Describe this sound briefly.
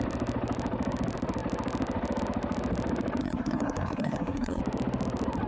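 KTM 450 EXC's single-cylinder four-stroke engine running steadily as the bike is ridden over a rough stone track, the note swelling briefly a few times, with an occasional knock.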